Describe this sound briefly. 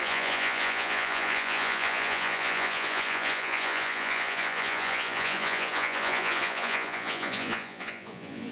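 Audience applauding.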